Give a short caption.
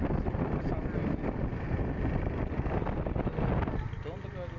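A moving road vehicle running loudly and steadily.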